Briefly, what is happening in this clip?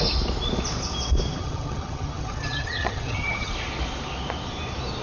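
Songbirds singing in the trees.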